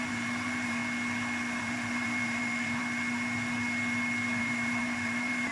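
Electric stand mixer with a wire whisk running steadily at high speed, whipping egg white, persimmon purée and hot sugar syrup into marshmallow mass. Near the end the mixer is switched off and its motor hum slides down in pitch as it winds down.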